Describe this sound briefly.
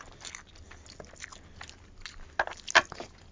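Close-miked eating sounds: wet chewing, lip smacking and short clicks as meat curry and rice are eaten with the hands.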